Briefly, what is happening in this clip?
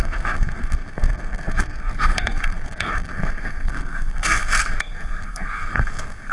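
Head-strapped action camera jostled by the wearer's walking.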